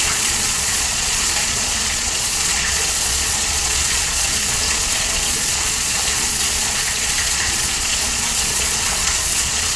愛知 豊田 maintenance hatch water